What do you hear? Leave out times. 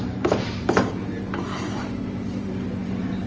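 About half a dozen sharp knocks of a large kitchen knife against a cutting board as sliced onions are scraped up and tipped into a steel bowl, over a steady low hum.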